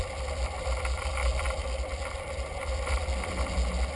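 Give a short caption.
Wind buffeting the microphone of a camera mounted on a moving bicycle: a strong, fluttering low rumble with a steady faint hum above it.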